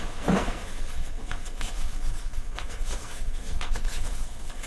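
Cotton shirt fabric rustling as fingers handle the buttons, with a few faint clicks scattered through.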